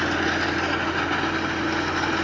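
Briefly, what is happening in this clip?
Tractor engines and a forage harvester running steadily while chopping corn for silage.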